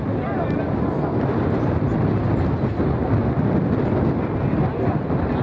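Indistinct voices of rugby players and spectators over a steady rumbling background noise.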